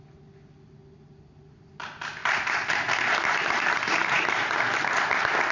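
An audience breaks into loud, sustained applause about one and a half seconds in; before that there is only a faint room hum.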